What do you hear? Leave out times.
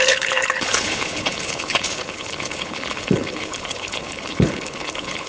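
Clams simmering in tomato sauce in an iron frying pan, with tongs clinking against the clam shells and the pan.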